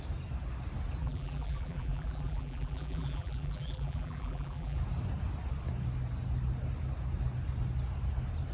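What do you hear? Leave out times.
Outdoor ambience: a steady low rumble.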